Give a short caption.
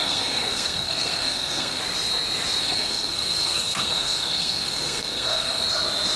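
Crickets chirring steadily in a high, pulsing trill.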